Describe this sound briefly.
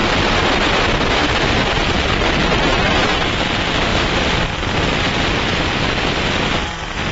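Onboard a 125cc two-stroke racing kart at speed: the engine running hard under heavy, distorted wind buffeting on the microphone.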